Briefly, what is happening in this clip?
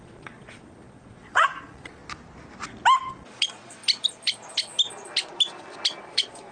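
Pet dogs yipping: two rising yelps.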